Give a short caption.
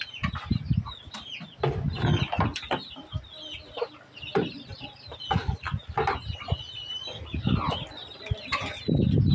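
A spoon clinking and scraping on a plate during a meal.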